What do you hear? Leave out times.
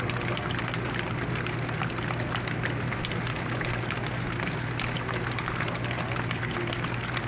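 Gentle rain falling, a steady fine patter of many small drops. A low steady hum runs underneath.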